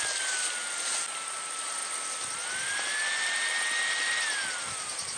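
A distant motor whining, its pitch gliding slowly up and down twice, over a steady high-pitched hiss.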